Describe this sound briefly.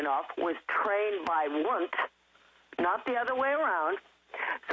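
Speech only: a voice talking continuously over a narrow, telephone-quality line, as on a radio call-in broadcast.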